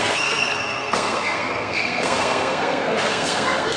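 Badminton rally: sharp racket strikes on the shuttlecock, about one a second, ringing in a large hall.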